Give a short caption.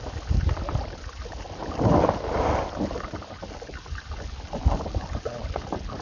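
Wind buffeting the microphone while a large black plastic liner sheet rustles and crinkles as it shifts.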